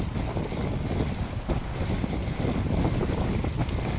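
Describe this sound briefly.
Wind buffeting the microphone of a camera on a moving bicycle: a loud, steady low rumble with irregular gusty pops.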